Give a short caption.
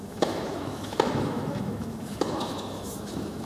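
Tennis rally on an indoor hard court.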